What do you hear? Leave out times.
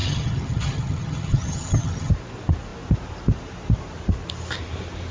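A hand tapping on or beside the phone.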